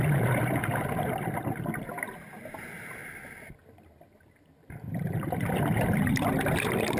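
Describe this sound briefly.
Scuba diver breathing through a regulator underwater.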